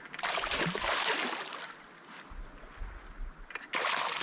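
Hooked smallmouth bass thrashing and splashing at the surface beside the canoe: a long burst of splashing about half a second in and a shorter one near the end.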